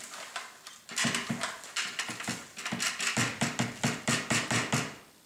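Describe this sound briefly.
Dyson DC28 clear bin being emptied: dirt and pet hair drop out of its opened base into a plastic-lined trash can, with rustling and a long run of rapid plastic knocks and rattles as the bin is shaken and knocked to loosen the debris.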